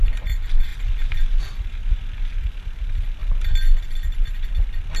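A Trek bicycle being ridden, its parts rattling and clinking over bumps in the trail, over a steady low rumble of wind on the microphone. A couple of brief ringing clinks stand out about two-thirds through and again near the end.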